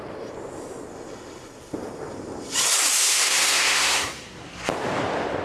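Firework rocket from a Weco Highspeed-Bombs assortment launching with a loud hiss of about a second and a half, then bursting with a sharp bang about a second later. A second crack comes just before the end, with crackle trailing after.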